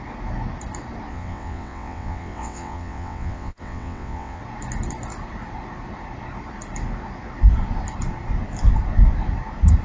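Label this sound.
computer mouse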